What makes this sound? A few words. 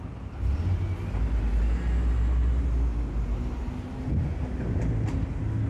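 bus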